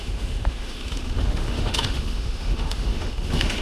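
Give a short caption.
Santa Cruz Bronson C full-suspension mountain bike ridden fast down a dirt and sandstone singletrack: continuous wind rumble on the camera microphone over tyre noise on dirt and rock, with frequent sharp knocks and rattles as the bike hits bumps and rocks.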